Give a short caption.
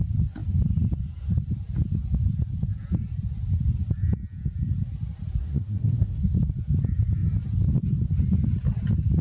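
Wind buffeting the microphone: a heavy, uneven low rumble.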